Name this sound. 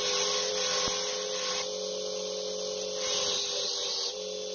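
belt grinder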